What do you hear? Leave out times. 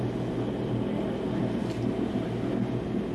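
A sailboat's inboard engine running steadily while motoring, a low, even hum.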